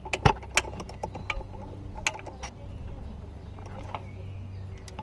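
Ratchet wrench clicking as it turns a socket on a long extension, working the bolt over the small fuel filter of a Ford Courier 2.7 turbo diesel: a string of sharp, irregular clicks. A steady low hum runs underneath.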